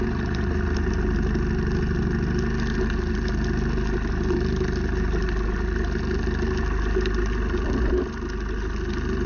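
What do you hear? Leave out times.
Steady engine hum heard underwater.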